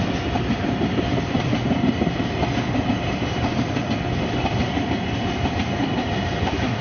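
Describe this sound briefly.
Freight train of tank wagons rolling through a level crossing, wheels and cars rumbling, with the crossing's warning bell ringing steadily.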